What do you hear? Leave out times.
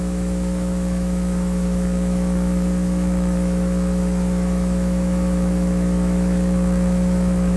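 Steady electrical mains hum made of several constant pitched tones.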